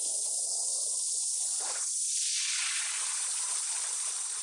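CNC plasma cutting torch cutting steel sheet with a steady hiss. About two seconds in the arc goes out at the end of the cut, and the plasma torch's air flow keeps hissing.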